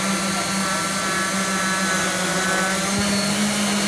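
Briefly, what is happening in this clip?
Hexacopter's six brushless motors driving 11x5-inch props in a low hover, a steady buzzing hum whose pitch wavers up and down as the flight controller adjusts the motor speeds.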